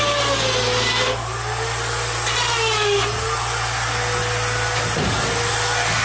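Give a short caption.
A handheld power tool, in use hanging sheetrock, running with a steady high whine that sags in pitch again and again as it takes load and now and then winds down and spins back up. Sharp knocks come in between.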